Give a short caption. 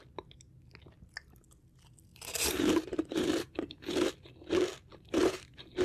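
Close-miked chewing of crunchy Korean fried chicken.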